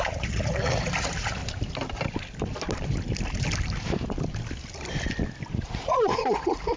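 Wind buffeting the microphone and water splashing as a hooked fish is scooped into a landing net beside a boat, with knocks of handling throughout. About six seconds in, a person's voice calls out briefly in a wavering tone.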